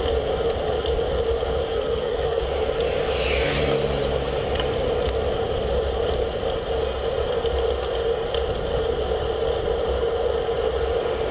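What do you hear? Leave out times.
Steady wind rush and road-tyre noise on a bicycle-mounted camera riding at speed, with a constant drone underneath.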